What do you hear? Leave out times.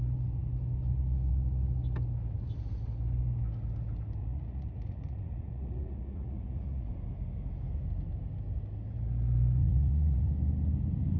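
Car engine running at low speed, heard from inside the cabin as the car creeps and turns while parking.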